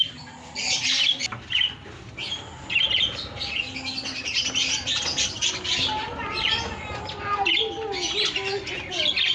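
A flock of budgerigars and other small parrots chattering and chirping, with many short, high calls overlapping without a break.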